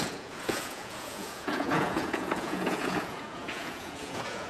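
A sharp thump as a cardboard box of frying powder is set down on the counter, then a lighter knock and mixed handling noise.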